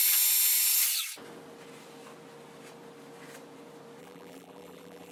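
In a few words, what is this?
lathe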